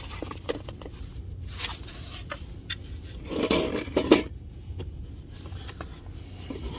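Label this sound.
kibble and bowls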